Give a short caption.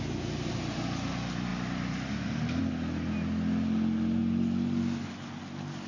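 A motor vehicle driving past on the road.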